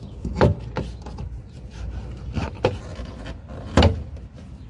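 Sharp plastic snaps as a Toyota Corolla's front door trim panel is pried off with a plastic trim tool and its retaining clips pop loose. There are two loud cracks, one under a second in and one about four seconds in, with a few smaller clicks between them.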